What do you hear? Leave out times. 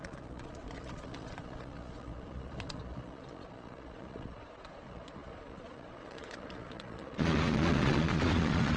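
Honda CB500X motorcycle running on the move.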